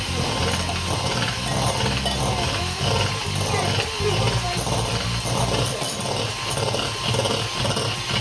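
Electric hand mixer running steadily, its beaters whipping cream cheese in a glass bowl.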